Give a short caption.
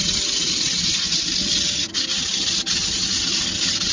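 A high-carbon stainless kitchen knife's single-bevel edge ground back and forth on a wet, coarse #220 Shapton Kuromaku whetstone: a gritty scraping hiss of strokes.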